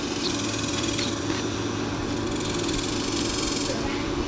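A steady engine hum, with a few short bird chirps over it.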